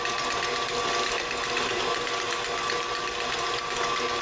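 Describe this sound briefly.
KitchenAid Classic Plus stand mixer running at low speed, its motor humming steadily with a fast ticking of the gears as the beater works hard butter for cream cheese frosting.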